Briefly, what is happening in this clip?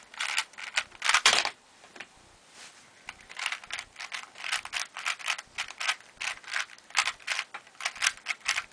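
3x3 Rubik's cube being turned at speed: fast, dense clicking and clacking of the plastic layers, in quick runs of turns with brief pauses.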